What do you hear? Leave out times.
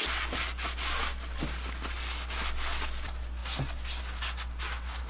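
Putty knife scraping softened, stripped paint off a worm gearbox housing in many short strokes, over a steady low hum.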